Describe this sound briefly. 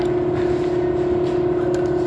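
A steady hum with a few faint plastic clicks as a mini blade fuse is worked loose and pulled from a car's fuse box with a plastic fuse puller.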